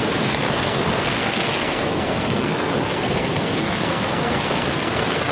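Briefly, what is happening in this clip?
Wind rushing over a skydiver's camera microphone during the descent.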